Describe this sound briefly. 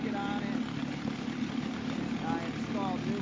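1957 West Bend 7.5 hp two-cylinder two-stroke outboard running steadily in a test tank. It has just been refitted with a new head gasket after two snapped head bolts were repaired, and is being run to check for water getting into the cylinders.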